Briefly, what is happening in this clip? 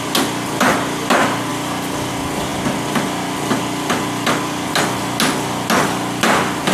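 Hammer driving nails through a wooden batten into a roof.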